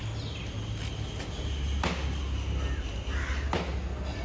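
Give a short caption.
A large knife chopping tuna into chunks on a wooden log chopping block.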